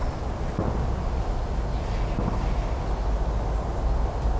Petrašiūnai, Lithuania, churchyard
monastery churchyard. a little bit normalised file. very silent place in itself, but there was some shooting in the distance...
Kaunas, Lithuania, 8 August 2015, ~12:00